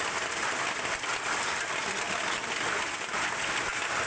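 Hailstorm: a dense, steady clatter of many hailstones striking the ground and nearby surfaces, with no let-up.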